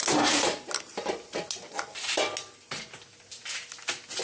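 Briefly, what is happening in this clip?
Handling noise of a camera on a small tripod being picked up and carried across a cluttered workbench: irregular clattering knocks and rattles.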